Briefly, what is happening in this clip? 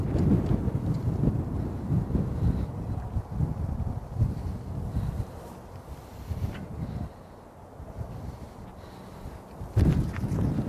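Wind buffeting the microphone.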